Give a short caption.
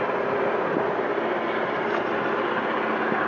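A distant train approaching along the line: a steady, far-off drone carrying a hum of several steady tones.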